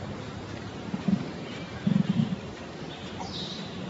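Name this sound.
leopard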